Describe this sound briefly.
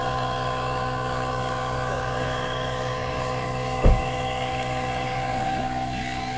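Small electric air pump running steadily with a whine, inflating an air mattress.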